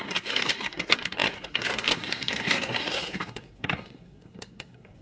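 Plastic bag crinkling in rapid crackles as a part is unwrapped from it, stopping about three and a half seconds in, followed by a few faint ticks.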